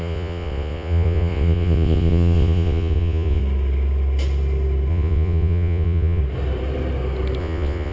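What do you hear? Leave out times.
A large vehicle engine running close by with a deep, steady hum.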